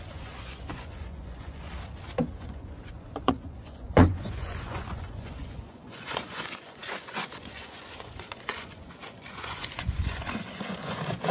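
A plastic-wrapped foam mattress and its cardboard box being handled: a few knocks and thumps, the loudest about halfway through, then plastic wrap crinkling and rustling. A low hum underneath drops away about halfway through.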